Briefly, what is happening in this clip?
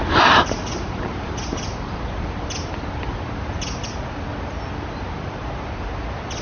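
Crows cawing.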